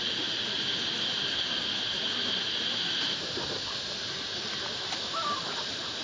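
Steady hissing noise with a high steady tone on top; the tone fades out about three seconds in while the hiss goes on.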